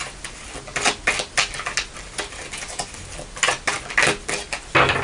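A deck of oracle cards being shuffled by hand, the cards slipping and slapping against each other in quick irregular clicks, with a louder knock about four and a half seconds in.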